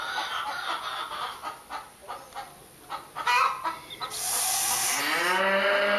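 White domestic goose calling loudly with its bill wide open, a long call with wavering pitch about four seconds in, after a run of shorter calls. A chick peeps softly nearby.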